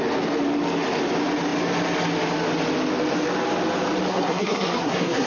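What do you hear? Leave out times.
Several winged sprint cars' V8 engines at racing speed on a dirt oval. It is a loud, continuous engine note whose pitch rises and falls as the cars circle the track.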